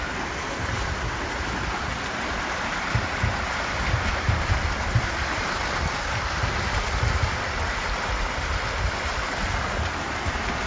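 Small pond fountain jets splashing steadily, a constant watery hiss. Gusts of wind rumble on the microphone.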